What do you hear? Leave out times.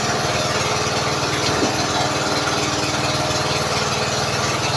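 Fishing boat's engine running steadily.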